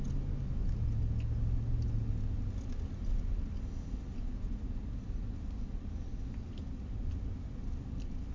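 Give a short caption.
Car engine and tyre noise heard from inside the cabin while driving: a steady low rumble.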